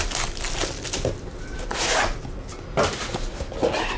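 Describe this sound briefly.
Hands tearing and crinkling plastic shrink wrap and card packaging, in irregular crackles and rips.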